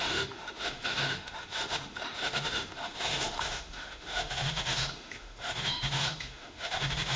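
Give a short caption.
A carrot being grated on a flat handheld metal grater resting on a wooden cutting board.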